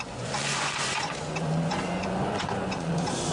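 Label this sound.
turn signal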